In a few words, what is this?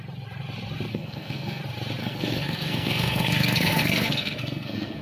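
vehicle engine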